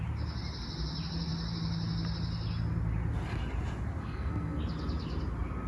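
A faint, high, pulsing trill lasting about two and a half seconds, then a shorter one a couple of seconds later, over a low steady hum.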